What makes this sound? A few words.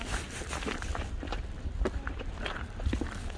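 footsteps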